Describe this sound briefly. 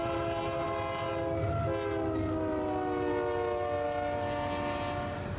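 Union Pacific diesel locomotive's air horn sounding at a grade crossing.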